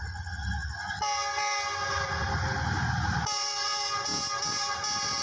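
Air horn of a GEU-40 diesel locomotive sounding a loud chord in long blasts as the express approaches at speed, re-sounding about a second in and again at about three and a half seconds, over the low rumble of the oncoming train.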